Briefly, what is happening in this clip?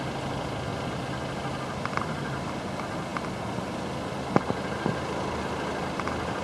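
A steady vehicle engine hum with a few faint clicks.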